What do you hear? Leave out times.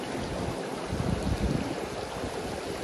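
Shallow mountain stream rushing and splashing over rocks in a steady wash of water noise.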